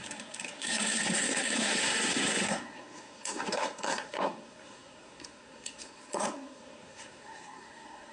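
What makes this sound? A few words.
sewing machine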